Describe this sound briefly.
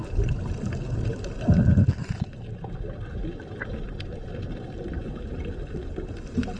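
Underwater water noise picked up by a camera below the surface.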